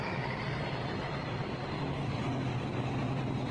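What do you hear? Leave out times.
Semi tractor-trailers pulling away, their diesel engines running.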